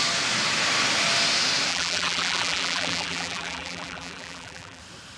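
Steam blasting out of the cylinder drain cocks of Garratt steam locomotive 6029: a loud, even hiss that swells at the start and fades away over the last few seconds.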